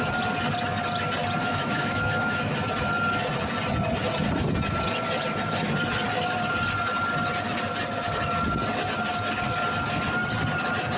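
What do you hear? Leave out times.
A vehicle's steady motor whine at two pitches that waver slightly with speed. A few low thumps of wind or bumps on the microphone come through.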